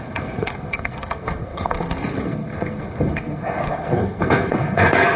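Handling noise of a galvanized steel pipe and wooden support blocks being shifted on a workbench: faint clatter, then a few sharp knocks near the end.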